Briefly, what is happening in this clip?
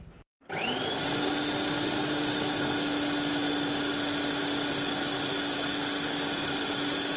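Electric food processor chopping onion, green chillies, capsicum and coriander. After a click.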